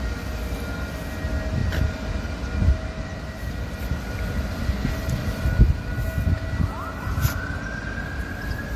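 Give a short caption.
Low rumble of distant traffic, with a few dull thumps and faint steady high tones.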